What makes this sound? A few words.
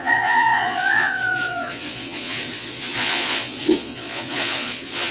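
rooster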